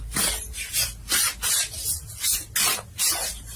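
A tarot deck being shuffled in the hands, with short card slaps coming two or three times a second.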